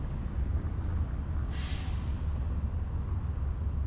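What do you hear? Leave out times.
City traffic: a steady rumble of passing cars and buses.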